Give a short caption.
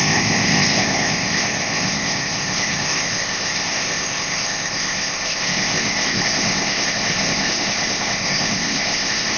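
Large sawmill band saw running steadily as planks are fed through its blade and ripped lengthwise, a continuous loud hissing mechanical noise.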